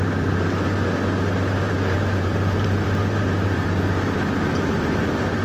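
Steady mechanical hum with a hiss over it from running HVAC refrigeration equipment, unchanging throughout.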